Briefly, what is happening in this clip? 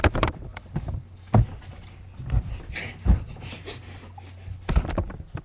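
Handling noise on a webcam microphone: scattered knocks and bumps over a low hum.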